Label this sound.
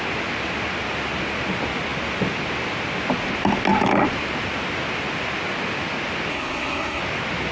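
handling noise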